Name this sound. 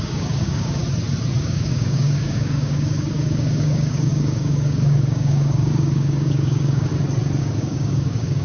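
vehicle engine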